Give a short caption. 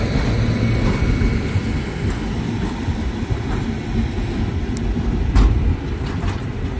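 Passenger carriages of The Ghan rolling slowly past on departure: a steady low rumble of wheels on rails, with a few sharp clicks along the way.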